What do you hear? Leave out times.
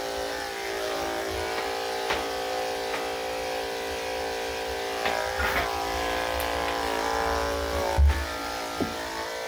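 Electric dog grooming clippers with a #7 blade running with a steady hum as they cut through a Yorkshire terrier's coat.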